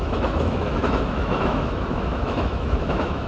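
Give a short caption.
Electric passenger train running over track, heard from the front of the car.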